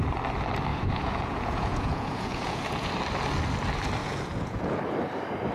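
Wind buffeting the microphone: a steady rushing noise with irregular low rumbles that thins out about four and a half seconds in.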